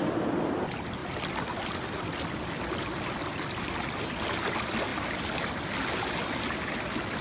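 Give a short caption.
Shallow river riffle rushing steadily.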